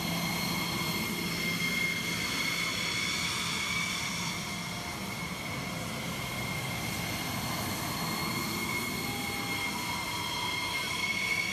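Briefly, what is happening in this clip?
USAF Thunderbirds F-16 Fighting Falcon jets taxiing past at close range, their jet engines at taxi power giving a loud, steady high-pitched whine of several tones that drift slightly in pitch, over a low hum.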